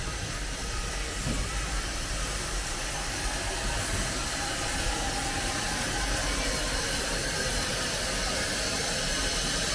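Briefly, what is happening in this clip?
Steam hissing steadily from a narrow-gauge steam locomotive.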